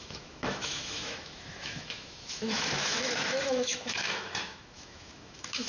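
Work-table handling noises as pliers are picked up and used: a sharp click just under half a second in, then a dense run of clicks and rustling about two and a half to three and a half seconds in.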